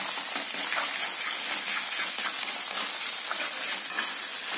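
Egg, shrimp and meatballs frying in sesame oil in a wok: a steady sizzle. A spatula scrapes and taps the pan now and then as the egg is broken up and stirred in.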